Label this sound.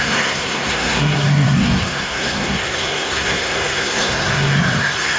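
circular saw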